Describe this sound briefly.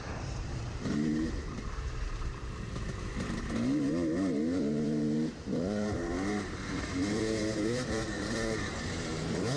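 Yamaha YZ250 single-cylinder two-stroke dirt bike engine being ridden hard, its pitch climbing as the throttle opens and dropping back as the rider shifts or rolls off, over and over.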